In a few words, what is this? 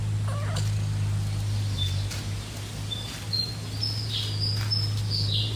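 cat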